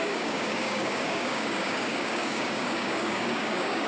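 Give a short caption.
A pack of dirt-track race cars running flat out around the track, their engines making loud, steady, unbroken noise.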